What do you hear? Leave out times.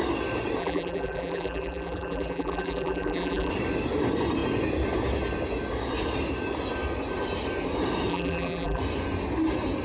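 Double-stack intermodal freight cars rolling past at close range, steel wheels clattering over the rails, with a steady high-pitched tone over the rumble. The sound swells and eases as the cars go by.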